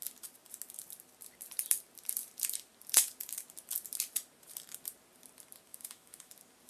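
Crinkly plastic packaging being handled: an irregular run of sharp crackles and clicks, the loudest a little over two and a half seconds in.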